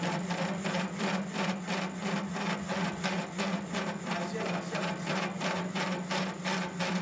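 WEISS WBL210D bench lathe turning a rusty workpiece: a steady motor hum with an even, rhythmic tick of the cutting tool on the rusty surface, about four a second.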